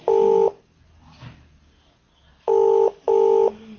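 Telephone ringback tone in a double-ring cadence, heard through a phone's speaker: one pair of short ring bursts at the start and another pair about three seconds in. The call is ringing at the other end and has not yet been answered.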